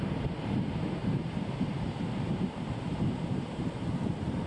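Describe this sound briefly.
Steady, loud wind rumble buffeting the microphone, with breaking surf beneath it.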